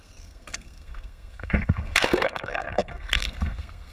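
Water splashing and sloshing hard against the side of a boat, from about one and a half seconds in until near the end, as a hooked fish thrashes at the surface beside the hull.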